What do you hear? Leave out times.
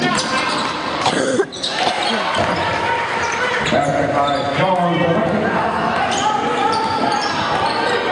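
A basketball bouncing on a hardwood gym floor during play, with many voices of players and spectators echoing in a large gym.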